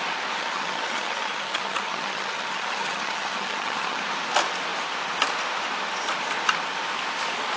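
A few sharp plastic clicks and taps from handling the opened inkjet printer's carriage and belt pulley while fitting the timing belt, the loudest about four seconds in, with three more over the next two seconds. A steady hiss lies under them.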